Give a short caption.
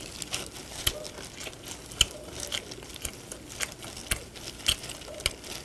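Close-up chewing of salt-grilled whiteleg shrimp: a dense run of small sharp crunches and clicks as the shrimp is bitten and chewed.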